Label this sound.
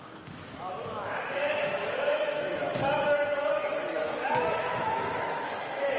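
basketball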